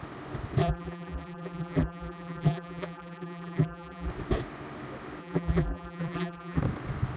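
Cross-stitch needle and thread being pushed and pulled through stiff aida cloth, making a soft tick or pop about once a second over a steady low hum.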